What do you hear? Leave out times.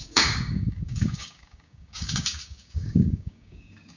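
Footsteps on a debris-strewn floor.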